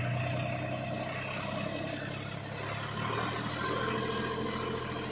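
Deutz-Fahr Agrolux 50 tractor's diesel engine running steadily, its note shifting slightly about two and a half seconds in.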